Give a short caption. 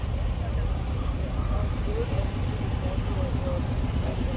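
A car engine idling with a steady low rumble, under the faint talk of people in the background.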